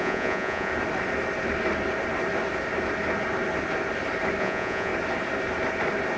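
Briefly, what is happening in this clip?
Canon imagePROGRAF iPF770 large-format inkjet printer running while it prints and feeds out a photo: a steady mechanical whir with a few faint steady tones.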